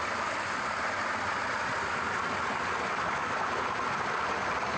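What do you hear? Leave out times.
Small waterfall pouring over a brick-and-rock ledge and splashing right at the microphone.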